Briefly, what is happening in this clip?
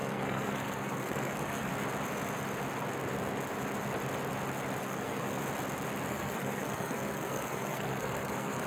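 Sea-Doo Spark's 900 HO ACE three-cylinder four-stroke engine running steadily at speed under a watercraft racing across flat water, over a steady rushing noise.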